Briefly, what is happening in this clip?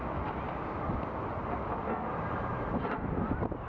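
Wind buffeting the camera microphone.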